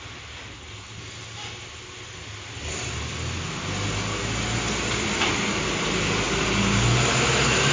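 Diesel engine of a light dump truck running under load as it reverses up onto a heap of soil. The engine is fairly quiet at first, gets louder from about two and a half seconds in, and keeps building as the truck comes closer.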